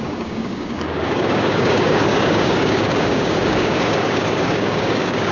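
Propeller aircraft engines running, a steady dense rumble that swells about a second in and holds.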